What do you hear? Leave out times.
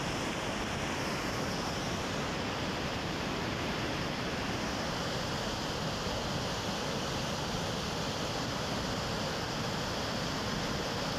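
Swollen, muddy river in flood churning and rushing past a concrete bridge: a steady rush of turbulent floodwater with no breaks.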